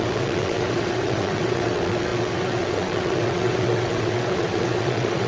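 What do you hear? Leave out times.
Steady ventilation hum of a fan running, an even whir with a low steady tone underneath.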